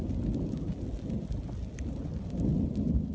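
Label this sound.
thunder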